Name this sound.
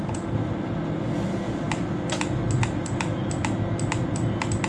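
computer mouse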